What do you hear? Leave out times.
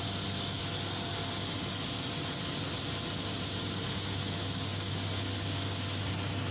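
Biesse Rover C6 CNC machining centre routing a wooden workpiece: steady machine noise of the spindle and cutting, with a low hum and a steady whine.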